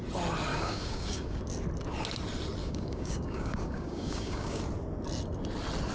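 Spinning fishing reel being cranked to retrieve line, giving short repeated rasping whirs, with one sharp click a little past halfway, over a steady low rumble of wind and water on the microphone.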